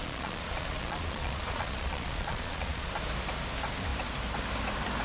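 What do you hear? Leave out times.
2019 Dodge Challenger's hazard-warning flasher ticking at a steady, even rhythm over a low steady hum.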